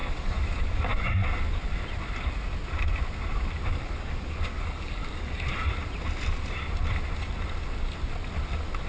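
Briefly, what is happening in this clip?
Mountain bike rolling down rough dirt singletrack, heard as a steady low rumble on the GoPro's microphone.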